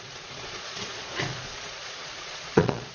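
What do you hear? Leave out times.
Chopped tomatoes and onions sizzling steadily as they sauté in a frying pan, with a few short knocks of things being set down on the counter.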